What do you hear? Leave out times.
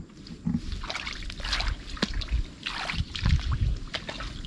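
Canal water sloshing and splashing in irregular bursts.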